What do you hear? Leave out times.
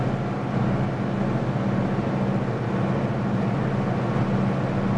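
Four EMD GP11 diesel locomotives running at full throttle together, a loud steady low engine drone as they struggle to pull a stalled sand train up a snowy grade.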